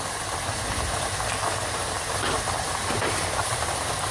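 Blended onion paste frying in oil in a wok: a steady sizzle with a few faint pops.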